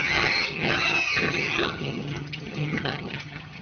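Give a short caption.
A pen of young white pigs grunting and squealing as they jostle and root at feed on the floor.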